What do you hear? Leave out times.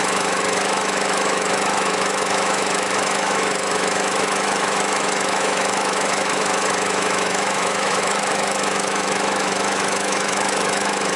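Small engine running steadily under load at about 2,500 rpm, driving a generator, with an even, unchanging note.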